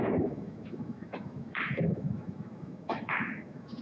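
Pool balls clacking. A sharp hard ball-on-ball strike with a short ring right at the start is the loudest sound, as the object ball is driven into the side pocket. Two more sharp ball clicks follow, about two seconds and three and a half seconds in.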